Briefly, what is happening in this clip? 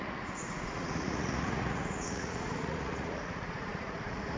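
Go-kart engine running under throttle, heard from the kart itself, its pitch rising and falling as the kart speeds up and slows through the corners, with a few brief high squeaks.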